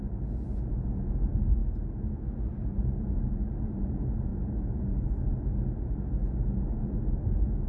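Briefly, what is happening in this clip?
Steady low road and tyre rumble inside the cabin of a BMW i4 M50, a fully electric car, cruising at a constant speed.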